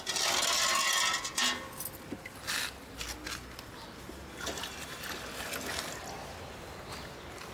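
Liquid poured splashing into a steel bowl for about a second near the start, then puppies lapping and slurping from the bowl.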